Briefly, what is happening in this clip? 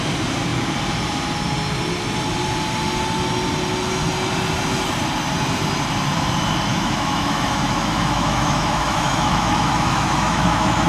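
Leonardo AW169 twin-turbine helicopter whining steadily while parked on the ground before takeoff, with a few tones slowly rising in pitch.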